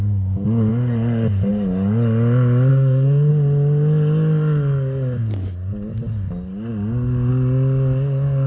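Off-road race UTV's engine running hard, its pitch rising and falling with the throttle. The pitch dips sharply about five and a half seconds in, then picks up and holds steadier.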